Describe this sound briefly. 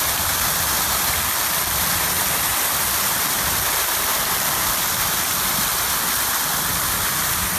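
Several fountain jets spraying up and splashing back into a pool, a steady rushing patter of falling water.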